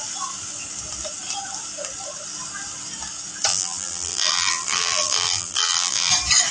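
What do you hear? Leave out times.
Metal spoon scraping and stirring onions and chilli paste in a stainless steel frying pan, in bursts of quick strokes with a light sizzle between them.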